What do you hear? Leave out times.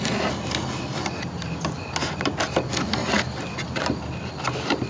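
Hands rubbing and pressing a sheet of paper-backed wood veneer down onto a wooden drawer front: a run of repeated dry rubbing strokes of skin and paper on wood.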